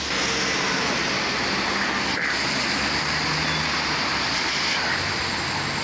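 Street traffic noise, a steady hiss and hum, with one short, sharp, loud sound about two and a half seconds in.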